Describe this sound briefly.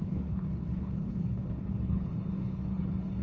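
Steady low cabin drone inside an Airbus A319 on the ground.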